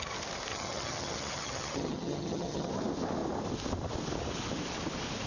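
Wind buffeting the microphone of a camera riding on a moving land yacht: a steady, loud rushing noise that turns heavier and lower about one and a half seconds in.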